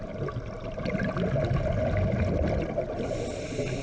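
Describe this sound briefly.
Scuba diver breathing through a regulator underwater.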